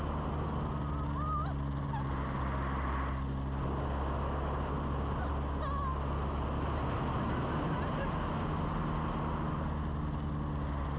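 Small aircraft's propeller engine running steadily at a constant speed in flight, with a constant rush of air noise.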